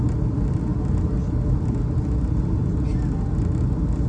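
Steady low cabin rumble of a Boeing 757-232 in flight, the airflow and Pratt & Whitney PW2037 turbofans heard from inside the cabin during the descent.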